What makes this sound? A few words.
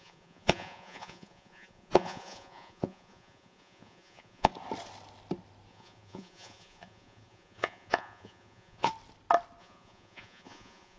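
saw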